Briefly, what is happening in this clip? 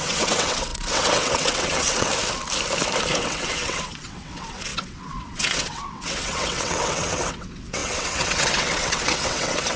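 Steady outdoor hiss with the rustle and crunch of dry leaves and loose stones as a WPL B36 scale RC crawler truck drives over a forest trail and up a rocky slope.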